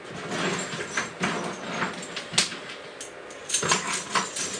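Cables and cable ties being handled and packed into an aluminium case: scattered rustles, clicks and light knocks at uneven intervals.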